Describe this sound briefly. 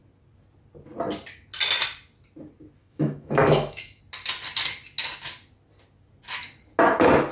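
Steel wrenches and metal pipe fittings clinking and clanking as they are handled and set down on a wooden workbench.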